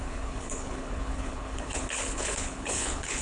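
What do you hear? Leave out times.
A sheet of thick paper and a small nail clipper being handled.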